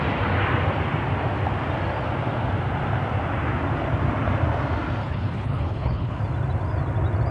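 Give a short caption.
Airbus A320-family airliner's jet engines passing low overhead on final approach.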